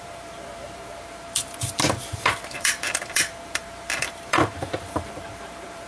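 A quick run of sharp clicks and snips starting about one and a half seconds in: scissors snipping small pieces of grosgrain ribbon, then a long-nosed utility lighter clicked to light its flame for heat-sealing the cut ends.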